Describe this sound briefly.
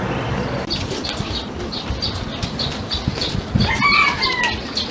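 Bare feet padding on a concrete floor.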